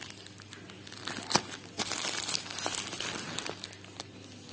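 Plastic packaging crinkling and rustling as it is handled and pulled open, with a sharp click about one and a half seconds in.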